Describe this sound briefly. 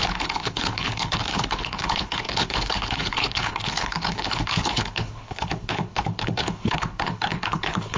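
Typing on a Razer Cynosa V2 membrane (rubber-dome) keyboard: a dense clatter of key presses, quieter than a mechanical keyboard but not silent, with a few brief pauses.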